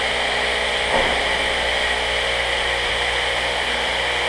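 A steady droning hum over a constant hiss, unchanging throughout.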